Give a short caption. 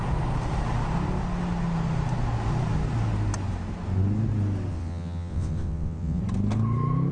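Jaguar F-Type's engine pulling the car along a winding road with the roof down, with wind noise.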